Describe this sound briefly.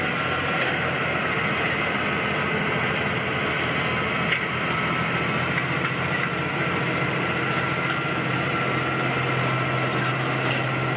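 New Holland T7.220 tractor's six-cylinder diesel engine running steadily under load, pulling a Claas Cargos 9500 loader wagon as it picks up and chops grass.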